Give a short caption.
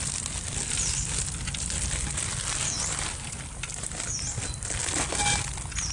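Plastic bag and paper wrapping crinkling and tearing as they are pulled away from a tree's root ball, in irregular rustles broken by sharp crackles.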